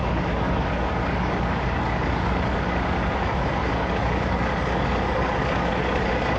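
Steady low drone of parked semi trucks' diesel engines idling, getting slightly louder near the end.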